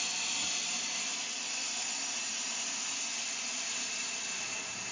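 Fog machine running and blowing fog into a homemade vortex fog chiller: a steady hiss with a faint steady hum under it, easing slightly near the end.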